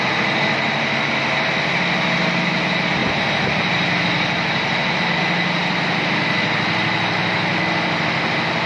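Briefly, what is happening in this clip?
Niigata marine diesel engine running steadily in a ship's engine room.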